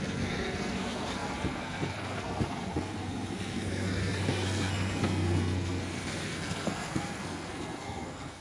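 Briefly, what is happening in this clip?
British passenger trains sounding two-tone horns.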